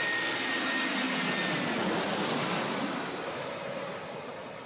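Twin-engine jet airliner passing low overhead on landing approach: a high whine and jet noise swell to their loudest about two seconds in, drop in pitch as the plane passes, then fade away.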